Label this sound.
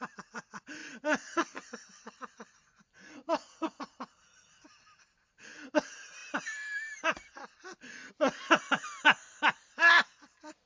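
laughter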